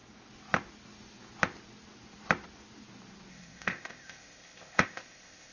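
Kitchen knife slicing garlic cloves thin on a plastic cutting board: six sharp taps of the blade hitting the board, about a second apart.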